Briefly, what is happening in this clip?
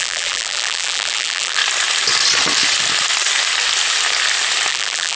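Meat, potatoes and vegetables frying in oil in a cast-iron cauldron: a steady sizzle with fine crackling.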